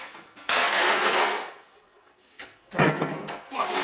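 A computer being smashed apart: a sudden crash lasting about a second, then a sharp bang about three seconds in.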